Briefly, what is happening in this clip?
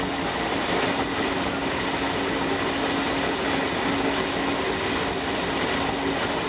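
Carbureted V8 inboard boat engine running steadily on a water hookup, still warming up after a cold start.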